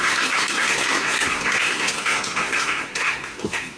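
Audience applauding, a steady patter of many hands that dies away near the end.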